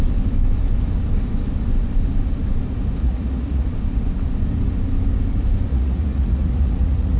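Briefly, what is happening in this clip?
Car engine and road noise heard from inside the cabin while driving: a steady low rumble, with the engine's hum rising and falling as the car speeds up and slows.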